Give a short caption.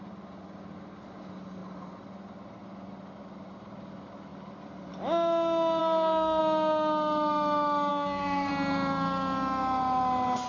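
A 2018 KME Severe Service fire engine's engine running steadily as it pulls out.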